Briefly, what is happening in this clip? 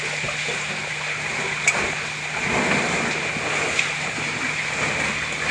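Rustling and scraping of a caver's oversuit and ropes as gear is handled at a rope anchor, with a couple of sharp clicks like carabiners, over a steady hiss.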